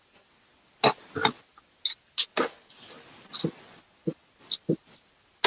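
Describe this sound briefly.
Darts striking a bristle dartboard, one at a time, among scattered small clicks and knocks.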